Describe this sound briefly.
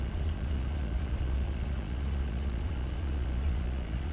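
Steady low electrical hum under a background hiss, with a couple of faint clicks of small parts and wire being handled.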